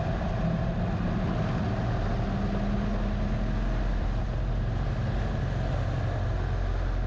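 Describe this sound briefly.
Harley-Davidson Dyna Low Rider's air-cooled V-twin engine running under way on a race track, its note stepping up and down with gear changes and throttle.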